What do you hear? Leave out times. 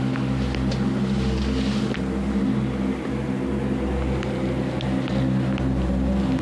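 A steady low mechanical hum with scattered light clicks and ticks.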